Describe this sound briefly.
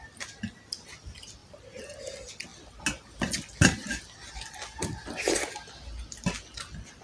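A person chewing mouthfuls of boiled rice and prawn curry eaten by hand: faint, irregular wet smacks and clicks of the mouth, a few louder than the rest.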